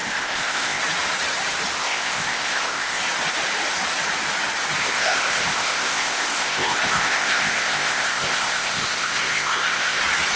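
Heavy tropical downpour: rain falling hard on corrugated roofs and pouring off the eaves in a steady rushing hiss, growing a little louder about two-thirds of the way through.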